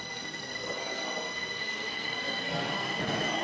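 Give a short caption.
Stockholm metro train running, growing steadily louder, with a steady high-pitched whine over the rumble and squeal of the wheels on the rails.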